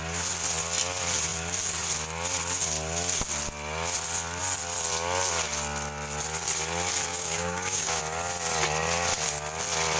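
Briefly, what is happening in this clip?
Backpack brush cutter's engine running under load as the blade cuts through ferns and undergrowth, its speed rising and falling again and again as the throttle is worked.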